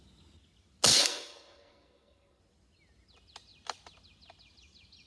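Benjamin Bulldog .357 big-bore PCP air rifle firing a single shot about half a second in: one sharp, loud report with a short echoing tail.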